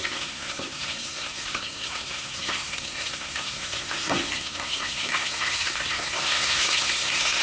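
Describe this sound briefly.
Chicken pieces deep-frying in oil in a metal pot: a steady sizzle with scattered pops and crackles.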